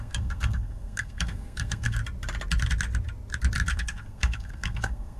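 Typing on a computer keyboard: a run of quick, irregular keystrokes with short pauses between bursts.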